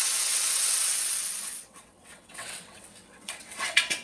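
Angle grinder cutting a groove into aluminium sheet, heard as a steady high hiss that fades away a little under two seconds in. Near the end, a few light clinks and knocks as the aluminium sheet is handled on the steel bench.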